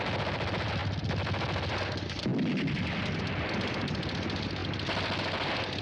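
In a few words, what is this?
gunfire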